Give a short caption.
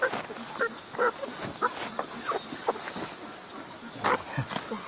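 A steady, shrill chorus of insects in the background.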